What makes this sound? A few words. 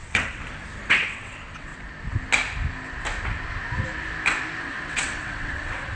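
knocking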